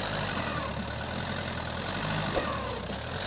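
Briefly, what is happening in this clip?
Diesel engines of a Mahindra 575 DI tractor and a JCB 3DX backhoe loader running while the backhoe loads soil, the engine note rising and falling as the backhoe works.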